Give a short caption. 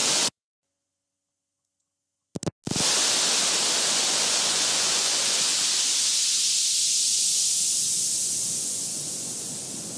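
Loud rushing hiss.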